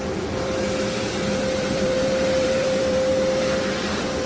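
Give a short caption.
Johnston truck-mounted road sweeper at work, its engine running with a steady high whine and the noise of its brushes and suction, sweeping up a planed road surface.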